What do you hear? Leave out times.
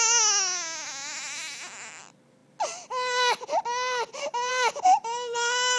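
Four-month-old baby crying from hunger: one long wail that trails off, a short pause.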